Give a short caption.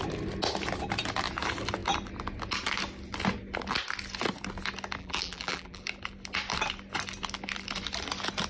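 Plastic shrink-wrap crinkling and tearing as it is pulled off a six-pack of glass drink bottles, with the bottles clinking against each other.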